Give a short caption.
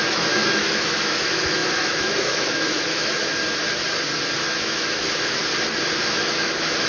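Hesketh twin-cylinder steam winding engine running: a steady hiss with a constant hum of several fixed tones, no separate beats and no change in pace.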